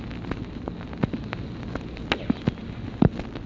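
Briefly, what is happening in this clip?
Steady hiss of an old Dictabelt telephone recording on an open, waiting line, broken by scattered sharp clicks and pops of surface crackle.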